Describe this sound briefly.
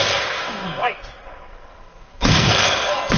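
Six rifle shots from a scoped rifle fired at an irregular pace.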